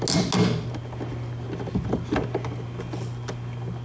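Ratchet wrench with an 8mm socket on a tail light mounting nut: two sharp metal clacks just after the start, then scattered light clicks as the ratchet is worked.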